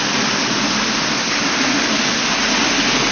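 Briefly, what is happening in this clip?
A steady, even hiss with no distinct clicks, beats or tones.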